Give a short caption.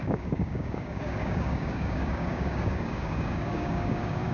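Steady low rumble of a car ferry's engines as it comes alongside the dock.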